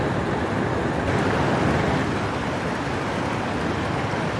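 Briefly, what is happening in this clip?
Running water splashing and trickling over rocks in a mountain stream, with a steady rush from the Jhelum River.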